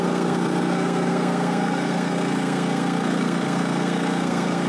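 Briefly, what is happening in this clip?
Hypervibe whole body vibration machine's 900-watt motor running at its top setting of 28 hertz: a steady mechanical hum and buzz.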